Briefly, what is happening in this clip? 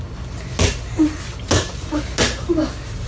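Basketball being dribbled on a hard indoor floor: about seven sharp bounces at an uneven pace.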